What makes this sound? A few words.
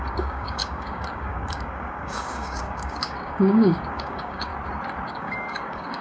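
human voice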